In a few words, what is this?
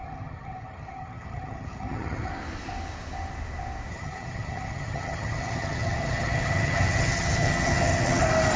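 freight train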